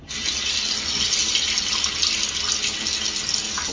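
Bathroom tap running steadily into the sink, starting about a third of a second in and shutting off just before the end.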